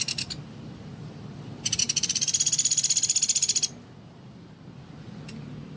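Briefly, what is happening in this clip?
Sunda pygmy woodpecker (pelatuk beras) calling in rapid, high, buzzy trills.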